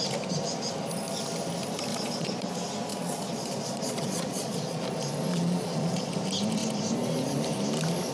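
Scattered small clicks and scratching of hands handling car dashboard parts and wiring, over a steady background hiss; one sharper click about two seconds in.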